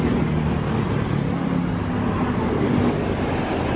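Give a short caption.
Diesel engine of a Mercedes-Benz coach idling steadily at the curb, a continuous low rumble, with road traffic running past.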